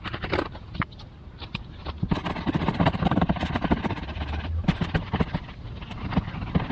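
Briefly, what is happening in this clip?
Tire being scrubbed with a brush in quick, irregular strokes.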